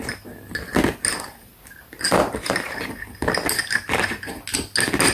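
Lace bobbins clacking against one another in irregular clicks as the pairs are crossed and twisted to work cloth stitch, with a louder clack a little before halfway and a quicker run of clacks in the second half.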